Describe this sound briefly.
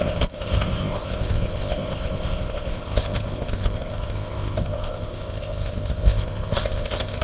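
Orbea mountain bike ridden fast down a dirt and gravel trail, heard from the rider's own camera: steady rolling tyre and wind noise with frequent sharp clicks and knocks as the bike rattles over bumps.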